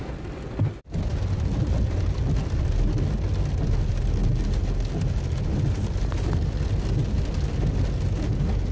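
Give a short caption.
Rain falling on a car's roof and windscreen, heard from inside the cabin over a low rumble from the slow-moving car.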